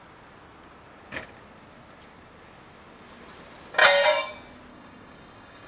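A sharp, loud metallic clang about three and a half seconds in, ringing briefly, as the rigged box truck is shoved and shifts on its wheels. It sits over a steady low background rumble, with a small click earlier on.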